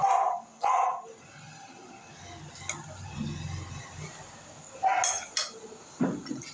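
Eating from a glass dish: a metal fork clinks on the glass a few times. Short loud sounds come at the start, about a second in, and again about five seconds in.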